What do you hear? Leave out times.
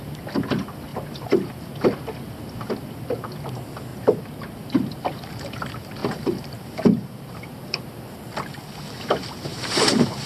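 Choppy, wind-driven water slapping against a small boat's hull in irregular knocks, over a steady rush of wind.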